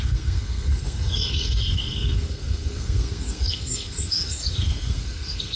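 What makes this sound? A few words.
birds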